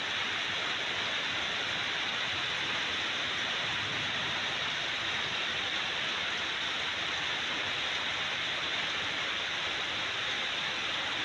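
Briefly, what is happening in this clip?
Heavy storm rain pouring steadily onto trees and garden plants, an even rushing hiss that does not let up.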